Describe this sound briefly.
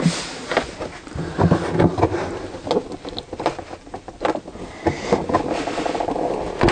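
Glued ABS plastic lid of a lithium battery case being pried and pulled off: irregular cracks, creaks and scraping as the glue seal gives way.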